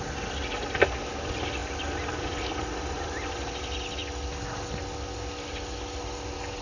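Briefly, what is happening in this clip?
Steady electrical hum with a low rumble beneath it, and a faint, evenly repeating high-pitched pulse over the top.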